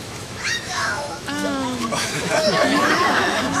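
People's voices reacting: high-pitched gliding exclamations about half a second in and again near two seconds, then overlapping chatter.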